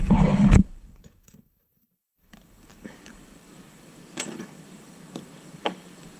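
Small plastic Lego pieces and paper being handled: light rustling with a few separate soft clicks. A short louder noise at the very start cuts off into a moment of dead silence.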